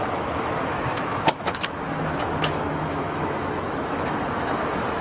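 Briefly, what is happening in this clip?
Cab door of a GAZ-3309 truck being opened.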